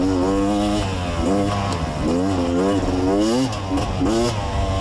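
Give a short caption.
2015 Beta 250RR two-stroke dirt bike engine being ridden hard, its pitch rising and falling constantly as the throttle is worked.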